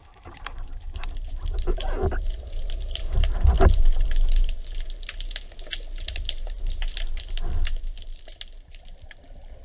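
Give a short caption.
Underwater ambience: a faint, steady crackle of fine ticks, typical of snapping shrimp on a reef.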